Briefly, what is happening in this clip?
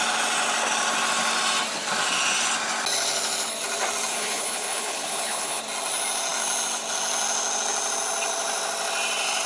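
A few short bursts of a cordless drill driving screws into pine boards.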